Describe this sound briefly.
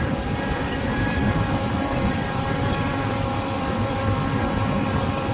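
Steady whine of a multirotor drone's motors and propellers: several fixed tones over a rushing noise, holding level throughout.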